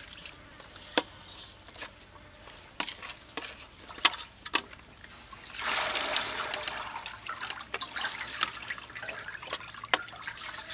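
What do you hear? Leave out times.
Metal spoons clicking and scraping against a stainless steel tray as boiled fish flesh is picked off the bones.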